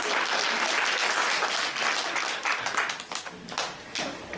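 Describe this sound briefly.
Audience applauding.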